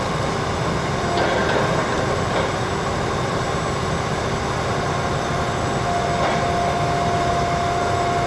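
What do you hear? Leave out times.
Truck-mounted water well drilling rig running steadily.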